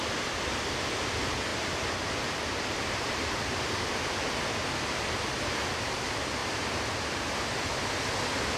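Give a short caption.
Mountain waterfall and stream rushing steadily, a loud, even wash of water noise with no break or change.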